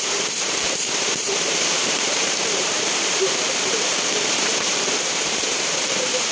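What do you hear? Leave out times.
Stick (arc) welder's arc crackling and hissing as it welds steel roller chain onto old car brake shoes.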